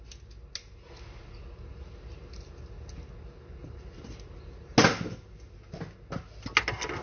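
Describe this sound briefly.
Hand ratchet clicking, with metal clinks from the socket and extension, as a bolt on the rear engine mount is backed out. The clicks come in scattered bursts with pauses between them, over a low steady hum.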